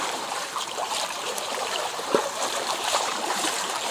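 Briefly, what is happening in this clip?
Sea water sloshing and lapping among shore rocks close to the microphone: a steady wash with small irregular splashes.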